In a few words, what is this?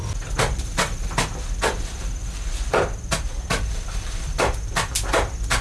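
chopping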